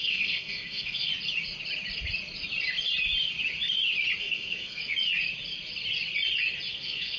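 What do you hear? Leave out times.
Dawn chorus of many small birds chirping and twittering at once, dense and continuous.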